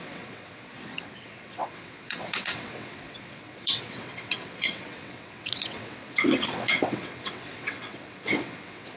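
Scattered sharp clicks and small knocks, with a quick run of three about one and a half seconds in and more irregular ones after.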